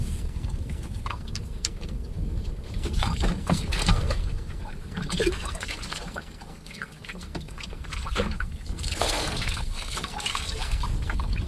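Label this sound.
hand washing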